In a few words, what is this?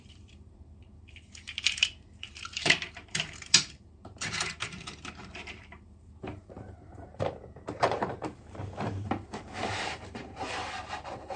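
toys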